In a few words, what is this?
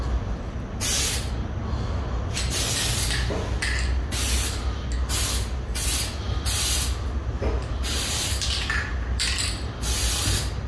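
spray paint can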